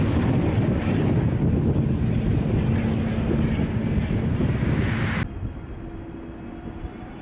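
Jet engines of an arriving Airbus A350-900: a loud, steady rumble with a low hum. About five and a half seconds in it cuts off abruptly, and the quieter, steady whine of an approaching Boeing 777-300's engines follows.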